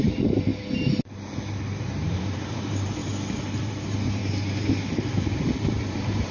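Rice combine harvester's engine running, with gusty wind buffeting the microphone. After a sudden cut about a second in, the engine hum is steadier and rises briefly in pitch soon after.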